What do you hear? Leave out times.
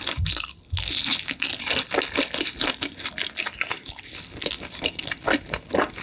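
Close-up crunching and chewing of crispy pizza crust, bite after bite in clusters with a few brief pauses.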